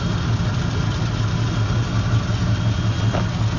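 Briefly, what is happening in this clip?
1970 Ford Mustang Mach 1's 351 V8 idling steadily through its original exhaust.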